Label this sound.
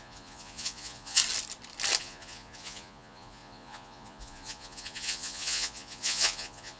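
card pack wrapper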